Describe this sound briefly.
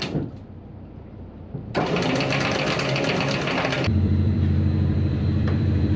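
Wind buffeting the microphone.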